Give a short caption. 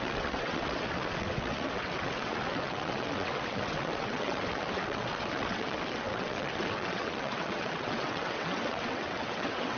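Shallow rocky stream rushing over rocks in a small riffle.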